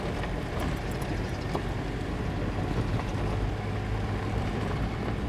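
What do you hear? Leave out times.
Steady road noise inside a moving car's cabin: tyres rolling on a gravel road, with the engine running underneath.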